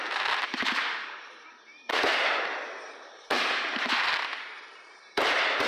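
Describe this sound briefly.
Aerial fireworks bursting overhead in quick succession.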